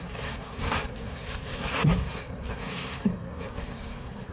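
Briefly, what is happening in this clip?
Crumpled newspaper wrapping rustling and crackling as it is torn off and pulled away by hand.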